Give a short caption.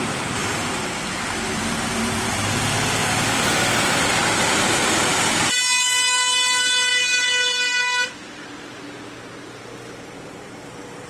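Heavy lorry engines labouring round a hairpin bend.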